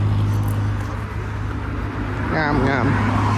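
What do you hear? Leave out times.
A steady low hum from a running motor or engine, heard under short spoken exclamations.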